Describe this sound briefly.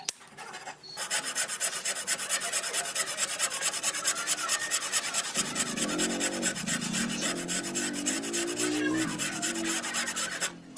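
Abrasive tool scraping across a wood surface in continuous rasping passes.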